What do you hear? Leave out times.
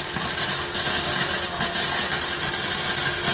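MIG welding arc on thin 1 mm steel box section, from a Wintech mini welder feeding gasless flux-cored wire.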